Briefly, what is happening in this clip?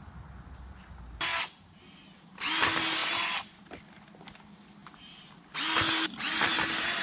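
Steady high insect trilling, broken by about nine short, loud scraping bursts in the first two-thirds as PVC pipe and elbow fittings are worked and pushed together by hand.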